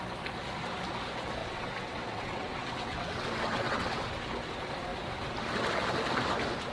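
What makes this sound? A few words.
running water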